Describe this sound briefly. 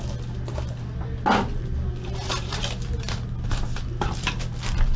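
Hands tearing open a sealed cardboard trading-card box and handling its packaging: continual rustling, scraping and tearing, with a few sharper clicks.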